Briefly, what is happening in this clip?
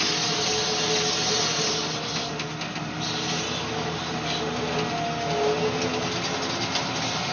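Diesel engine of a W130 wheel loader running from inside the cab, revving up and easing off as the machine works the bucket through brush.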